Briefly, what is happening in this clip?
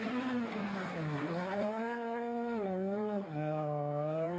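Rally car engine held at high revs. Its pitch drops sharply and climbs back several times as the driver brakes, shifts gear and accelerates through the bends.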